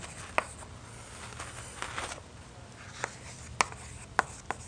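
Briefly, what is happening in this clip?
Chalk writing on a chalkboard: a run of sharp taps as the chalk strikes the board stroke by stroke.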